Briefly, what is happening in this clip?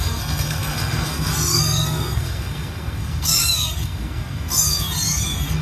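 Young kittens mewing: about eight short, high-pitched mews at irregular intervals, each rising and falling in pitch, over a steady low hum.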